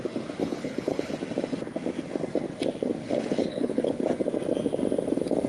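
Hooves of a field of harness-racing trotters and the wheels of their sulkies on a dirt track: a dense run of rapid hoof strikes that grows louder as the horses approach.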